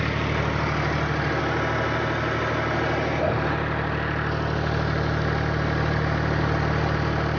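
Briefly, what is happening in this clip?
Al Ghazi tractor's diesel engine running steadily, driving a belt-driven generator through its PTO shaft.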